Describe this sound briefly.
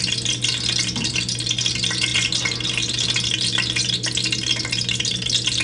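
Ghee sizzling and crackling as it heats in a stainless-steel pan on an electric stove, a steady hiss full of small pops, over a steady low hum.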